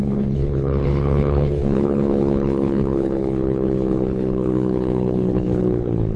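Yamaha sport bike with a Ronin Black Katana three-mode racing exhaust, its glass-wool packing freshly replaced, running at cruising speed. The exhaust note holds steady with a brief change about one and a half seconds in, then falls slowly as the bike slows, dropping more sharply near the end.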